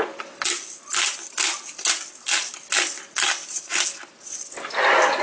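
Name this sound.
pepper grinder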